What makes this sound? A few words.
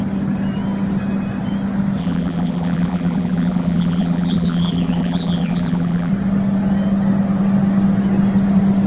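motor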